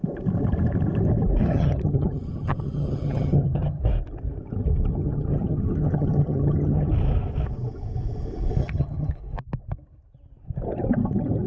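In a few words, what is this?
scuba bubbles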